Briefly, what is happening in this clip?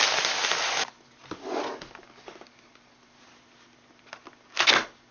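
Cardboard keyboard box being handled and opened: a few taps.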